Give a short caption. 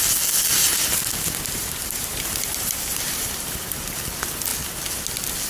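Campfire embers crackling with scattered sharp pops while chicken and vegetables sizzle on a grill grate over them.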